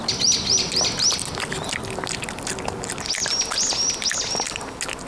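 Songbird singing: a quick run of about five repeated high chirps, then a second, more varied run of chirps between about three and a half and five seconds in. Scattered light clicks run underneath.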